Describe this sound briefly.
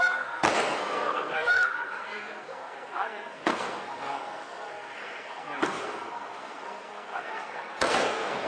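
Aerial fireworks going off.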